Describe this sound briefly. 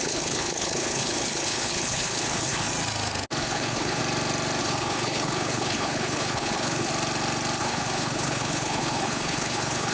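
Portable band sawmill running steadily with its engine going while it saws a sinker cypress log.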